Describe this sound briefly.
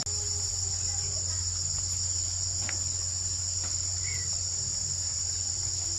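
Steady high-pitched chorus of night insects, a fast pulsing chirr, over a low steady hum.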